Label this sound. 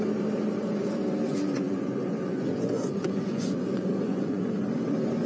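vehicle engine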